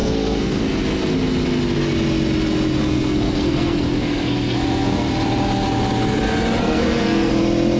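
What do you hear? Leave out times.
Sport motorcycle engine running at speed.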